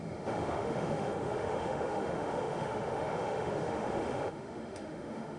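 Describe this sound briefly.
Propane turkey-fryer burner running under a large aluminum stockpot: a steady rushing gas-flame noise.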